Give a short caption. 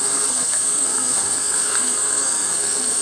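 Steady, high-pitched chorus of insects. A few faint sharp clicks are heard.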